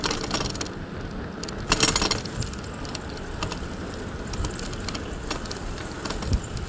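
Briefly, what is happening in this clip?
Bicycle being ridden: a steady rush of tyre and wind noise with light metallic rattles and clicks from the bike throughout.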